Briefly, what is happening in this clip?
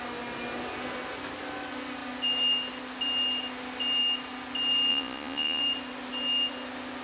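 Claas Lexion 770 combine's diesel engine running steadily as the machine moves slowly past.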